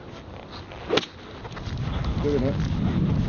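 A golf iron strikes the ball once, a single sharp crisp click about a second in, on a hook shot. It is followed by a low rumbling from footsteps on grass, building toward the end.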